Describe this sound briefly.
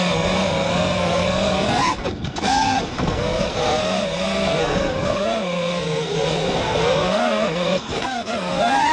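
FPV racing quadcopter's brushless motors and propellers whining, the pitch sweeping up and down again and again as the throttle is punched and let off.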